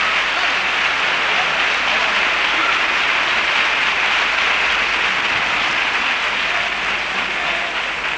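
Theatre audience applauding, a steady, dense clapping that eases slightly near the end.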